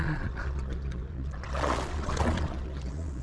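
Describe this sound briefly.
Steady low hum of the boat's idling outboard motor.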